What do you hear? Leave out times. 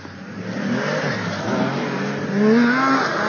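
Several racing snowmobiles' engines approaching and passing, their pitch rising and falling with the throttle.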